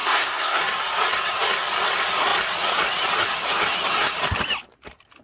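Motorized ice auger drilling a hole through lake ice, a loud steady noise that cuts off suddenly about four and a half seconds in, followed by a short bump near the end.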